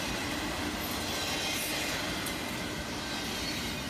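Double-stack intermodal freight train passing at speed close by: a steady rumble of steel wheels on the rails and the clatter of the well cars going by.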